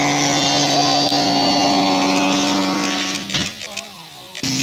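Engine and propeller of a radio-controlled model warbird droning steadily overhead. The drone fades away about three and a half seconds in, then cuts back in abruptly near the end.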